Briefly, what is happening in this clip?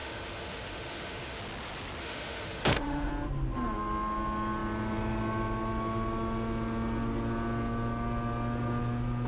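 Racing touring-car engines heard through onboard cameras, in three edited segments. First comes a steady rushing wind noise with no clear engine note.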